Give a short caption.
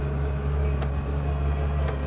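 Tractor engine running under way.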